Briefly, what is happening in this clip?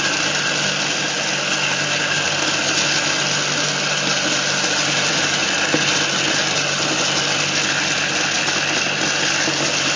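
Homemade mini corn sheller, belt-driven by a reused water-pump electric motor, running steadily with a hum and the rattle of kernels being stripped from cobs fed into it, with a few small clicks.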